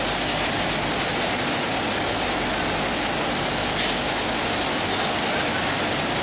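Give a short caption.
Girbau DRF duvet-cover feeder and the laundry machinery around it running steadily: a constant loud mechanical rushing and humming from rollers, belts and fans, with no pauses.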